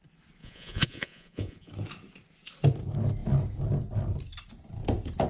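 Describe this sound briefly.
A small hand roller is pressed back and forth over stick-on, foil-faced sound-deadening panels on the sheet-metal rear wheel well of a Sprinter van. It makes a run of rumbling strokes with knocks and foil crinkle.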